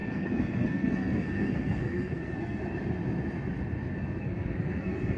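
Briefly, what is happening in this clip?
Norfolk Southern mixed freight train's tank cars and boxcars rolling past over a road grade crossing, heard from inside a car.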